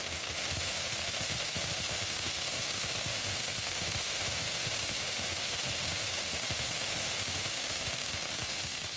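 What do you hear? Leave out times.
Mini Waffle Cone firework fountains spraying, a steady hiss thick with rapid crackling pops.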